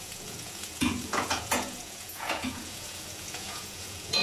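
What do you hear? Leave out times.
Drumstick (moringa) pods stir-frying in a metal kadai: a flat metal spatula scrapes and turns them in irregular strokes over a low sizzle.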